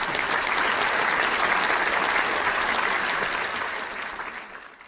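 Applause, many hands clapping, fading out near the end.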